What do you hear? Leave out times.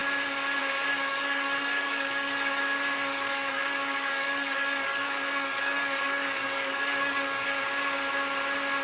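Silvercrest heavy-duty blender motor running at a steady speed, a constant whine over the churn of liquid cake batter being whipped to work air bubbles into it.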